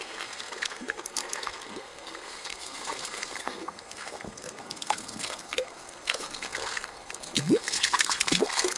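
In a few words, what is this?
water splashing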